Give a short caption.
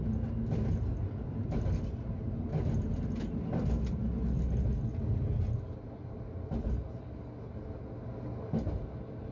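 Class 425.95 electric multiple unit running along the track, heard from inside the driver's cab.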